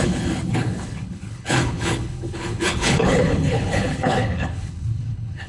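A metal cover being worked loose by hand and pulled off the front of a transmission: irregular scraping and rubbing with a few knocks, loudest about two and a half seconds in.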